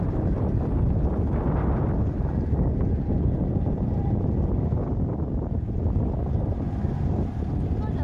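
Wind buffeting the microphone as a loud, steady low rumble, with faint voices in the background.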